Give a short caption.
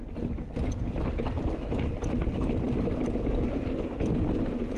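Mountain bike riding down a dry, rocky dirt singletrack: tyres crunching over loose dirt and stones, with the bike rattling over bumps.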